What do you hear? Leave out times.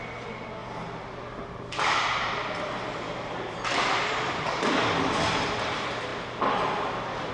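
Four sharp knocks from ice hockey play, a puck or stick striking the boards, each ringing out in the big arena.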